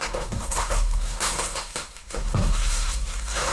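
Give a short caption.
Plastic shrink wrap being slit and stripped off a cardboard trading-card box, crinkling and crackling.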